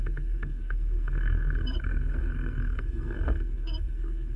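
Small outboard motor idling in neutral with a low, steady rumble. A VHF radio gives short beeps about every two seconds, its DSC alarm signalling an active Mayday call. A few clicks and rustles of rope being handled come in the middle.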